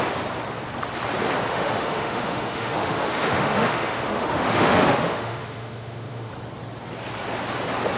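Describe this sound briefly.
Waves washing ashore.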